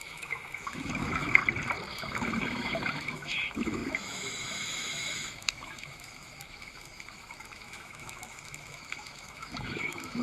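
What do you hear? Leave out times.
Scuba diver breathing through a regulator underwater: a short hiss on each inhale and gurgling, rumbling bubble bursts on each exhale, several times over.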